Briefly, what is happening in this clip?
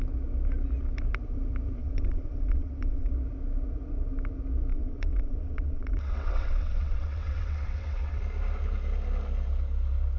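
Heavy, steady low rumble of a boat engine running beside the platform.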